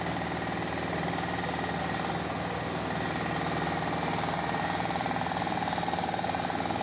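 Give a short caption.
Small engine of a Tigon TE-10HD one-ton mini excavator running steadily, its pitch shifting slightly, as the machine is driven on its tracks.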